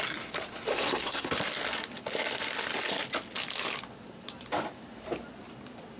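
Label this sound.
card pack wrapper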